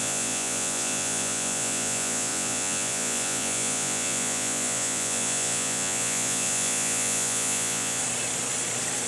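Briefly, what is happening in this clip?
Steady mechanical hum and hiss of an ATV SRO 702/704 vacuum reflow oven running, with a constant low tone, while its IR lamps heat the process chamber.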